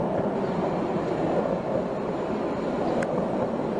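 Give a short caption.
Alstom Citadis 302 low-floor trams running past on their rails.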